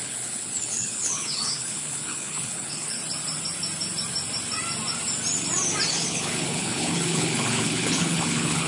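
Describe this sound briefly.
Outdoor woodland ambience.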